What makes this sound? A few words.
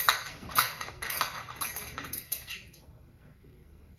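hand scraping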